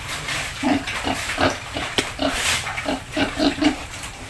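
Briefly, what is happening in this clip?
Domestic pigs grunting close to the microphone: short, irregular grunts one after another.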